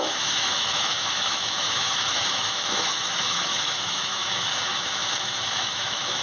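Soya chunks, potato and tomato frying in spiced oil in a steel kadai: a steady, crackling sizzle, with a metal spatula stirring through the pan at the start. The masala is being fried down (bhuna) until it is well cooked, before water goes in.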